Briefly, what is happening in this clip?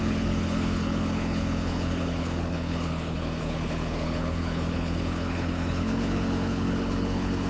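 CF Moto 520L ATV's single-cylinder engine running steadily under way, its note stepping up and down a few times as the throttle changes.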